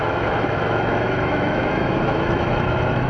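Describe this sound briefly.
Kawasaki Ninja 650R's parallel-twin engine running under way, heard from on board the moving bike, its pitch rising and falling with the throttle.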